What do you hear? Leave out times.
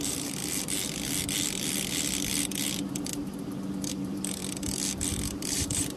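Fishing reel drag buzzing as a hooked striped bass pulls line off, in several runs broken by short pauses.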